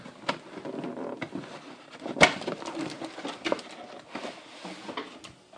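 Cardboard toy box being opened by hand: scattered clicks and taps with rustling and scraping of cardboard, the sharpest snaps right at the start and about two seconds in.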